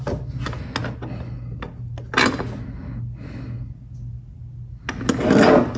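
Scattered light metallic clicks and knocks as an aftermarket brake booster with its mounting bracket and threaded studs is handled and turned over by hand. A short wordless vocal sound comes near the end, and a low steady hum runs underneath.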